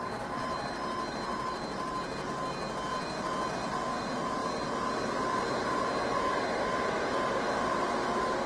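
Class 66 diesel locomotive's two-stroke diesel engine working under power as it approaches with a container train, a steady drone that grows louder over the second half. A faint repeating beeping tone sounds beneath it.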